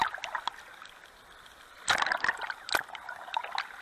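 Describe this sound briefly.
River water splashing and gurgling around a waterproof camera dipped under and out of a shallow cascade.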